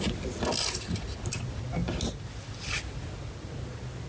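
Soft handling noises: a few brief rustles and light clicks as hands touch a smartphone in a silicone case on a tabletop and then draw away.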